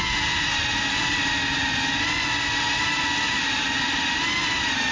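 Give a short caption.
FPV drone's electric motors and propellers whining at a steady, near-constant pitch, several tones at once over a rushing noise, as it holds an even throttle.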